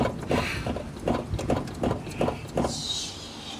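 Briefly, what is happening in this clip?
Starter cranking the flooded engine of a 1970s Ford pickup without it catching.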